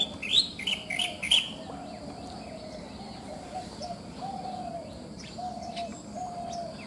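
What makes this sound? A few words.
bird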